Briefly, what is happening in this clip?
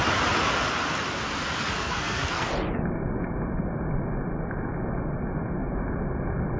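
Heavy monsoon rain falling steadily, a dense even hiss.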